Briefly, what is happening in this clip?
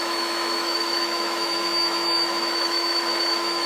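Power drill running steadily, driving the lift of a K'nex roller coaster.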